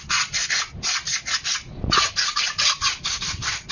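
Rhythmic rubbing or scraping, about five strokes a second, with short breaks about one and two seconds in, as a motorcycle cylinder head is worked over by hand.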